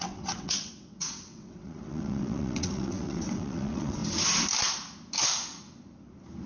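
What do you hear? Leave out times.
Metal clicks and clacks of a PSL rifle being handled and readied.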